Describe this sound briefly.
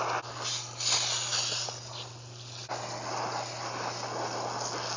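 Garden hose spray nozzle hissing as its jet washes fine dirt and leaves out of a robotic pool cleaner's mesh filter panels and plastic filter basket.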